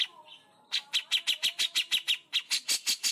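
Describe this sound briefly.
Grey-cheeked bulbul (cucak jenggot) calling loudly. A few harsh chattering bursts come first.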